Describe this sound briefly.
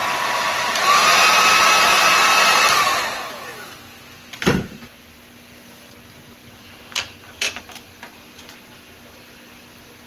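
A hair dryer blowing air over an open watch movement.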